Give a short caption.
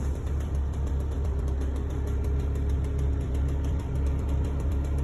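Bucket truck's engine running steadily with a low drone, keeping the aerial lift powered.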